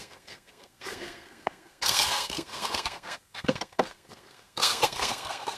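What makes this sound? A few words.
packaging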